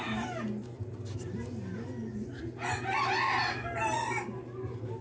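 A rooster crowing twice: once at the start and again, longer, from about three seconds in, over a steady low hum.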